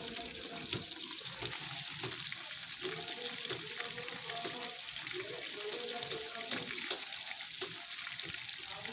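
Diced tofu deep-frying in hot oil in a wok: a steady sizzle with fine crackles.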